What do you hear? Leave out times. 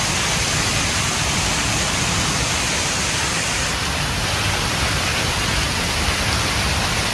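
Heavy rain pouring down in a steady, even hiss.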